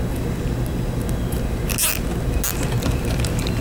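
Small plastic zip ties being handled and threaded into loops on a printer belt: a short rustle about halfway through and a single sharp click just after it, over a steady low hum.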